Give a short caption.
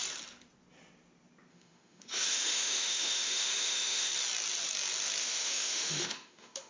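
Cordless electric ratchet spinning head bolts down into a 5.3 LS cylinder head. Its motor whines in steady runs.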